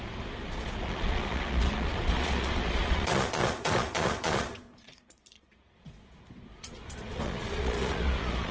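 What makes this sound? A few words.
pistol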